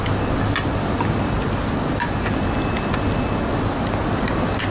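A few small, sharp plastic clicks, the middle one loudest, as fingers press on and handle a car key remote's plastic casing.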